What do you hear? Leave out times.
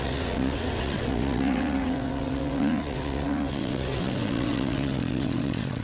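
Enduro motorcycle engine ridden hard, its revs climbing and dropping over and over as the bike accelerates and backs off.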